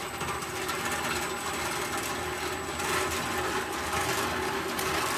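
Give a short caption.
The agitator of a PMC-100L liquid homogenizing mixer running, its motor drive humming steadily while the paddles churn liquid in the stainless tank, with clicking and rattling on top.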